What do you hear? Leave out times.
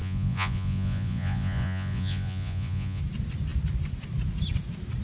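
Rural outdoor ambience.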